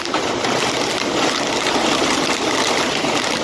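Heavy rain pouring down, a dense steady hiss with many sharp ticks of drops striking close by.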